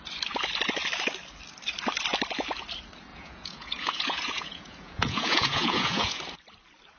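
Water splashing in short bursts as a surface lure is pulled across a river, then a loud splash about four and a half seconds in, lasting about a second and a half, as a large fish strikes and thrashes at the surface. A smaller splash follows near the end.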